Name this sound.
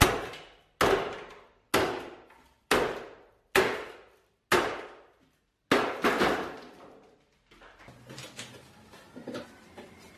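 hammer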